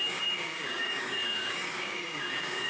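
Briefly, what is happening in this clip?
Hoover Blade+ stick vacuum running as it is pushed back and forth over carpet. There is a steady high whine.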